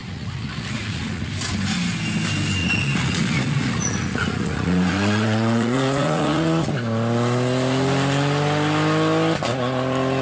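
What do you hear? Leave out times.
Rally car engines accelerating hard on a closed stage, the pitch climbing through quick gear changes. There are two passes.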